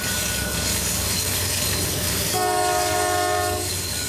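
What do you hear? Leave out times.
Norfolk Southern Dash 9 freight locomotive's horn sounding the grade-crossing signal: two long blasts, a short one and a final long one, over a steady low rumble.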